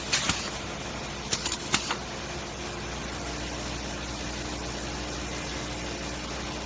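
Pneumatic cylinders on a semi-automatic granule weighing and filling machine clacking as they swing the weigh hopper's gates, a quick cluster of sharp clicks in the first two seconds, over the steady hum of the running machine.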